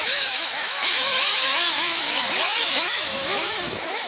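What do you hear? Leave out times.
Several electric RC off-road cars running together, their motors whining up and down in pitch as they accelerate and slow around the track.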